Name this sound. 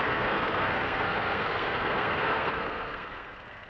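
shipyard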